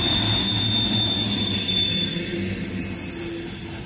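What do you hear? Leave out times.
Norfolk Southern diesel-hauled freight train approaching and passing.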